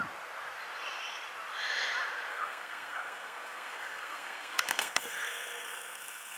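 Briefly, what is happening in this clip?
A flock of geese calling in flight, a few scattered honks.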